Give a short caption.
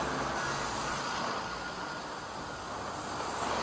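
Central London road traffic heard from a bicycle: engines running and vehicles passing, the noise swelling and fading a few times.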